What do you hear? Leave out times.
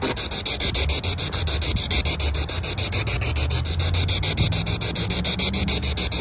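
Steady, rough rushing noise on a handheld camera's microphone, carried by someone walking.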